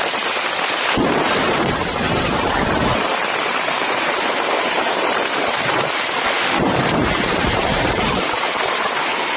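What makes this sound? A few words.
wind noise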